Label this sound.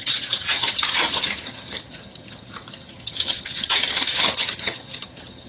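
card wrapper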